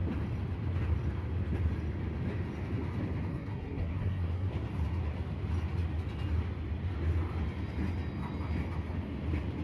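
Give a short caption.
Loaded phosphate hopper cars of a freight train rolling past close by: a steady rumble and clatter of steel wheels on the rails, with occasional clicks as wheels pass over joints.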